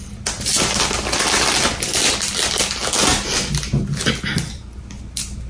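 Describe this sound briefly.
Packaging crinkling as it is handled to get at the next piece of jewelry.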